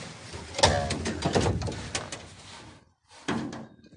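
Rustling, scraping and knocking of clothing and body against the sheet-metal inside of a combine harvester as a person squeezes into the tight space, with a short strained vocal sound about a second in. It goes quieter after about three seconds, with one more knock.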